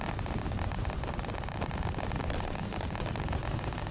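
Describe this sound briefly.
Riding noise on a moving Honda Revo motorcycle: wind rushing over the microphone over the engine and passing traffic, with a few brief buffets.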